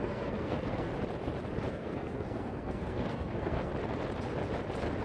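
Horse-drawn inline hay baler and accumulator running steadily through a windrow, a constant low rumble mixed with wind buffeting the microphone.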